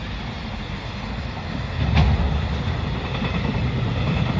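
Freight train's container wagons rolling past close by: a steady rumble of steel wheels on the rails. The rumble grows louder about two seconds in, where a single sharp knock is heard.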